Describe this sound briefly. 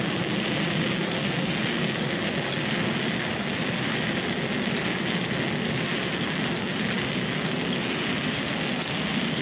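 Steady rushing noise of a moving bicycle heard from a chest-mounted camera: wind on the microphone mixed with tyres rolling on the path.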